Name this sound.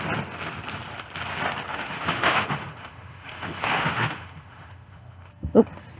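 clothing rustle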